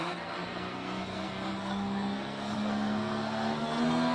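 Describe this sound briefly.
Cummins diesel engine of a Dodge Ram pulling truck running hard under load on the sled.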